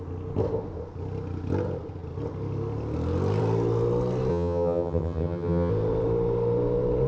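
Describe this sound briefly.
Yamaha MT-09's three-cylinder engine with a remapped ECU, pulling steadily under way with its pitch slowly rising.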